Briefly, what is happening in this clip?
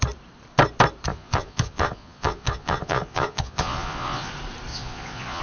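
Cleaver chopping red chilies and fermented fish paste on a wooden chopping board.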